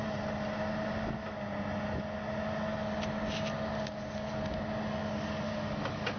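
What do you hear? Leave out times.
New Holland crawler excavator's diesel engine running steadily with a steady whine over it, while the bucket digs through rooty ground with scattered knocks and scrapes.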